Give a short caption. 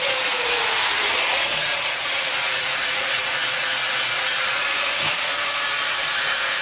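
Hitachi angle grinder with a flap disc grinding a thick steel plate clean for welding. The motor whines steadily and the pitch wavers as the disc is pressed into the steel.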